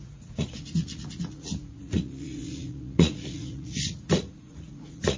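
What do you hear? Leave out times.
Block eraser scrubbing pencil lines off printer paper on a clipboard: faint, short, irregular rubbing strokes over a low steady hum.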